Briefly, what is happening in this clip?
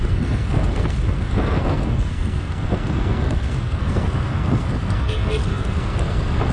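Wind buffeting a motorcycle-mounted camera's microphone over the steady noise of city traffic, with vehicle horns tooting several times.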